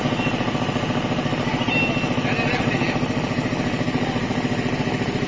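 An engine running steadily at idle: a constant low, evenly pulsing throb.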